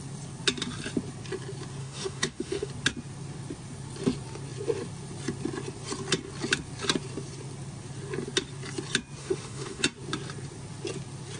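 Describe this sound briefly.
A kitchen utensil stirring flour into the spices in a saucepan, scraping and clicking irregularly against the pan as the thickener for an enchilada sauce is worked in.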